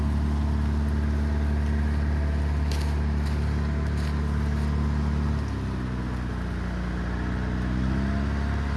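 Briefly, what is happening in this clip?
Diesel engine of heavy logging equipment running close by under load, its speed dropping and picking back up several times.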